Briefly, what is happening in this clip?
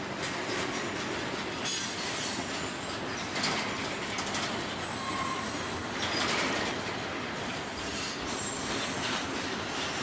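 Intermodal freight train's double-stack container cars and trailer-carrying flatcars rolling past: a steady rumble and rattle of steel wheels on rail, with brief high-pitched wheel squeals coming and going.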